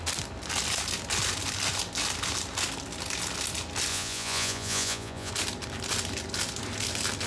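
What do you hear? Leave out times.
Plastic wrapping crinkling and rustling in the hands as baby headbands are pulled out of it.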